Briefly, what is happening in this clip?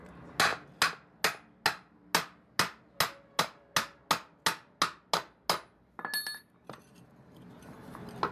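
Hammer blows on steel while the centre support bearing is being fitted onto a Mahindra TUV300 propeller shaft.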